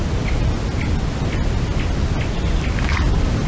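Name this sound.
ticking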